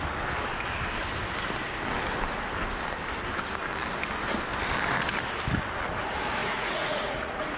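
Steady rushing wind noise over a helmet camera's microphone as the wearer skates, mixed with the hiss and scrape of ice skate blades on the ice. A few faint clicks sound around the middle.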